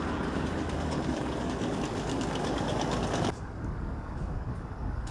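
Steady mechanical noise of aircraft and ground-handling machinery running on an airport apron, with a fast, even ticking rattle over it. It cuts off suddenly about three and a half seconds in, leaving a quieter low hum with a few faint clicks.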